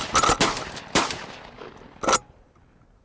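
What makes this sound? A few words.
shotgun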